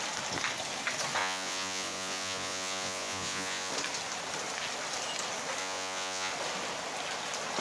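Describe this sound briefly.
Heavy rain and hail pelting down: a dense, steady hiss of rain with many sharp clicks of hailstones striking surfaces.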